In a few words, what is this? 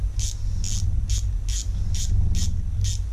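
ratchet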